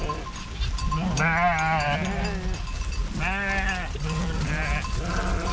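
A flock of sheep bleating as they run, with two long quavering bleats about a second and a half and three seconds in, and shorter bleats between and after them, over a steady low rumble.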